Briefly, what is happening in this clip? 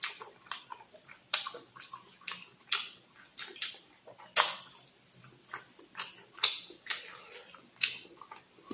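Eating by hand: fingers squishing and mixing rice into chicken liver curry on a plate, with chewing and lip-smacking, heard as a run of irregular soft wet clicks and squelches.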